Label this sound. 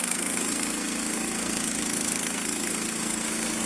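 band sawmill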